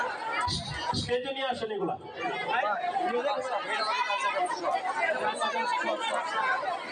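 Several people talking at once: crowd chatter, with no one voice carrying clear words.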